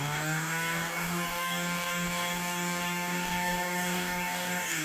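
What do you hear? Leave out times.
Echo 23 cc two-stroke brush cutter engine starting and idling.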